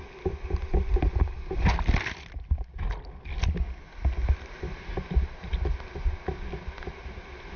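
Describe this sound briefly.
Whitewater rushing and crashing through a steep rocky rapid as a kayak runs it, heard up close from a camera on the paddler, with water slapping and splashing, sharp knocks, and a low buffeting rumble. The sound cuts out briefly a few times.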